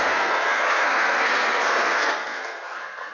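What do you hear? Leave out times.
Audience applauding.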